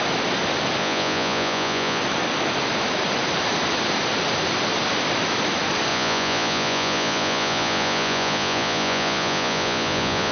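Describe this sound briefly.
Steady rushing of a river's rapids just below.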